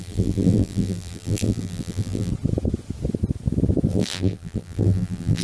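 Crosman E9A .22 CO2 pistol firing one sharp shot about four seconds in, followed by two quick metallic clicks as it is handled again. Wind buffets the microphone throughout.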